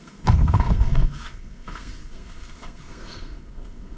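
Camera being picked up and carried: a loud rumbling bump of handling noise on the microphone about half a second in, then lighter rustles and small knocks as it is moved.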